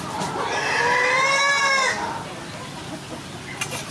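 Rooster crowing: one long arched call lasting about a second and a half, after a short sharp cry at the very start. A few light clicks come near the end.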